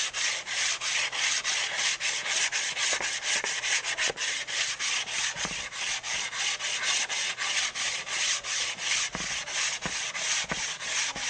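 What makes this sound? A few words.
sanding block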